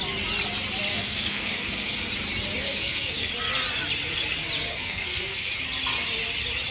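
A dense chorus of many birds chirping in the trees, with faint voices of people underneath.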